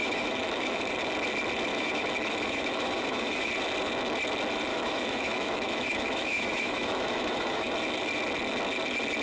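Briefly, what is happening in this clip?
Harsh noise wall: a dense, loud, unchanging roar of distorted noise with a bright hissing band up high and little bass.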